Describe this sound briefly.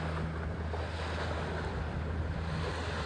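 Small motorboat's engine running steadily with a low drone, under the rush of water against the hull and wind buffeting the microphone.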